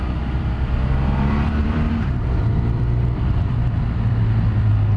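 BMW F800ST parallel-twin engine running at low speed while filtering between stopped cars and trucks, a steady drone whose pitch shifts a little in the first two seconds.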